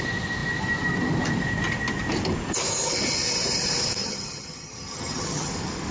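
London Underground 1973 Tube Stock train at the platform with its doors closing: a steady high tone and several sharp knocks during the first two and a half seconds, then a loud burst of compressed-air hiss lasting just over a second, followed by a lower steady rumble from the train.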